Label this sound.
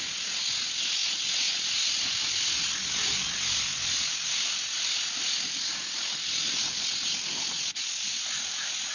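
spray gun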